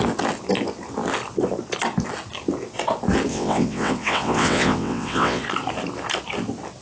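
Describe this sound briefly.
Two people eating pani puri up close: the crisp, hollow puri shells crunch and crackle as they are bitten, with chewing, in a dense run of crunches that never lets up.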